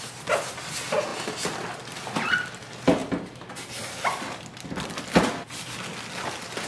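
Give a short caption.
Polystyrene foam packing blocks squeaking and scraping as they are pulled off a laser printer, with a few sharp knocks as the foam is handled. Later, a large plastic bag crinkles and rustles as it is pulled off the printer.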